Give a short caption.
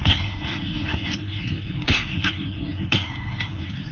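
Chopping strokes into a rotting palm trunk, dug open for beetle grubs.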